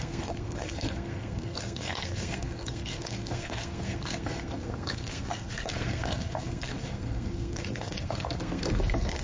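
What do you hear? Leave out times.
A German Shepherd biting and chewing a slice of pizza, with irregular crunches and clicks of teeth on the crust throughout. A faint steady hum runs underneath.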